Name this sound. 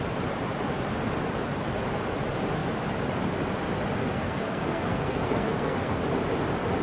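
river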